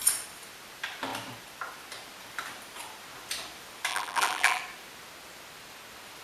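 Metal utensil clinking and scraping against a bowl of beef stew: about a dozen light, irregular taps and scrapes over roughly five seconds.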